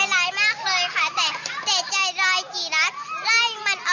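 Young children talking in high-pitched voices, quick and continuous.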